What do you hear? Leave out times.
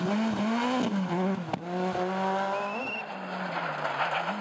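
Rally cars at speed on a special stage, engines revving hard up through the gears and dropping at each shift. The cars are heard in three separate passes with abrupt cuts between them; the first two are Mitsubishi Lancer Evolution IX rally cars.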